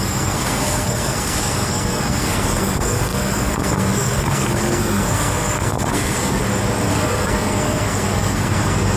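Insects chirping steadily outdoors, a high, evenly pulsing trill, with a few faint clicks partway through.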